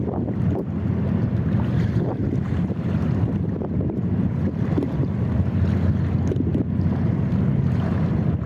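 Wind buffeting the microphone, a steady low rumble that flutters unevenly, over sea waves washing against a rocky shore.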